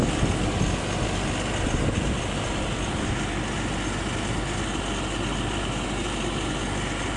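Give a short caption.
Rice combine harvester's diesel engine running steadily.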